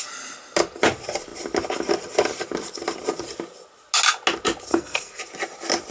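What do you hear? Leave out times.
Small screws being worked with a hand screwdriver in a steel mortise lock case: irregular light metallic clicks and scraping, with a few sharper clinks of metal on metal.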